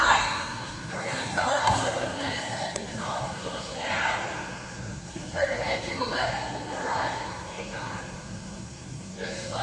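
Voices of a group talking and calling out in a large gymnasium, echoing off the hall, with one sharp thump about one and a half seconds in.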